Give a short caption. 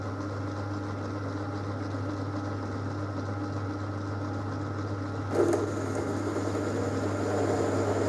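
Metal lathe running with a steady hum.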